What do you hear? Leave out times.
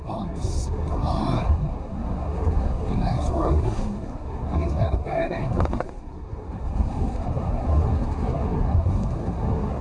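Steady low road and engine rumble inside a vehicle cruising at highway speed, with snatches of a voice now and then.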